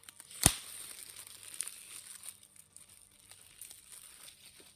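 Plastic shrink-wrap on a Blu-ray case crinkling as fingers pick and pull at it, with one sharp, loud snap less than a second in and scattered small crackles after.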